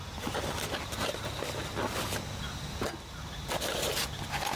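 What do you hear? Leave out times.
Fabric gear cases being handled by hand: rustling and scraping of canvas, with irregular clicks and knocks as a gas canister and other gear are taken out and set down.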